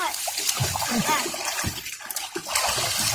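Water splashing in the shallows, with men's voices talking over it.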